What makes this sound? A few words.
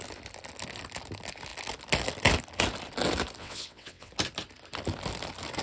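plastic bag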